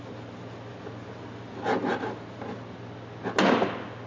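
A rag rubbing over a hammer's rubber grip, then a single sharp knock about three and a half seconds in as the steel hammer is laid down on the workbench.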